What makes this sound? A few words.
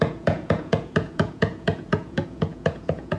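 tapping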